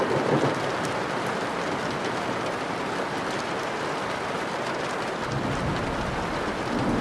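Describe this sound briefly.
Steady rain heard from indoors.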